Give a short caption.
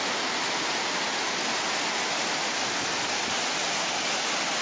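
A waterfall's falling water rushing steadily and loudly.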